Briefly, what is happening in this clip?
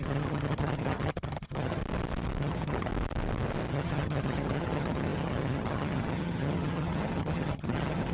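FPV racing quadcopter's T-Motor F60 1950kv motors and 5-inch props, a loud, distorted buzz whose pitch rises and falls with throttle, cutting out briefly several times.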